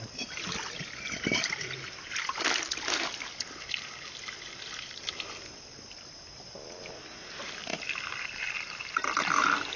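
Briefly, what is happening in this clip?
Water trickling and splashing.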